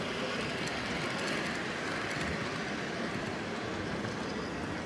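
H0-scale model electric passenger train rolling along the layout's track, a steady running noise with faint clicks, over the constant background noise of the exhibition hall.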